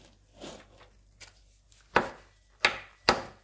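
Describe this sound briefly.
Milling-machine Y-axis shaft worked back and forth by hand in its housing, metal knocking on metal. Soft scraping comes first.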